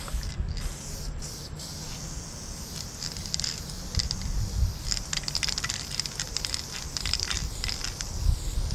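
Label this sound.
spray can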